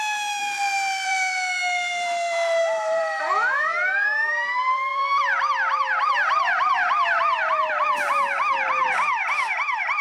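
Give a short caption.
Sirens of several passing fire trucks and an ambulance sounding at once: overlapping slow wails and a fast yelp, broken by short horn blasts.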